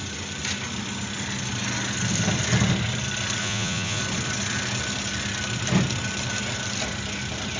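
An electric motor running with a steady low mains hum, and a short knock about six seconds in.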